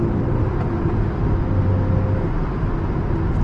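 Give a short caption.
A 2008 Honda S2000's 2.2-litre four-cylinder engine with an aFe Takeda intake, heard inside the cabin while driving.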